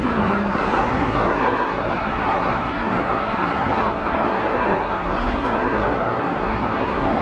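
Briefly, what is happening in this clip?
Penang Hill Railway funicular car running on its rails: a steady rolling rumble of the wheels on the track, with a few faint ticks.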